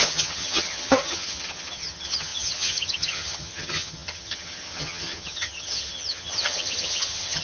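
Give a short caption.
African elephant feeding in bush: leaves, twigs and long grass rustle and crackle as it browses, with sharp snaps now and then. Quick high chirps come in three short bursts in the background.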